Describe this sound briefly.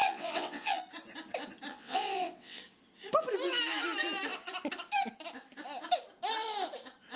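A baby laughing and squealing in repeated high-pitched bursts.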